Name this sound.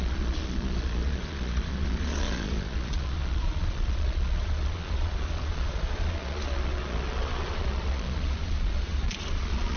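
background rumble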